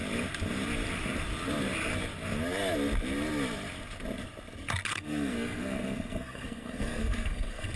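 Enduro motorcycle engine revving up and easing off again and again as the rider works the throttle over rough dirt, heard from an onboard camera. A sharp knock about four and a half seconds in is the loudest moment.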